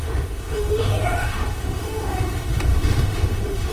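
Low steady rumble of room noise with faint, distant murmured talk and the shuffle of people sitting back down in their chairs.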